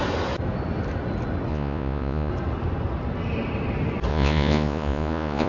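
Loud, steady rumbling noise of an amusement ride in motion, heard from a rider's seat, turning duller about half a second in.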